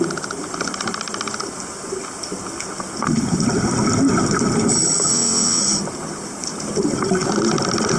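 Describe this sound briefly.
Scuba diver breathing through a regulator underwater: a short hiss of inhalation.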